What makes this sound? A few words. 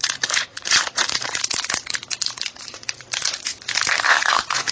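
foil wrapper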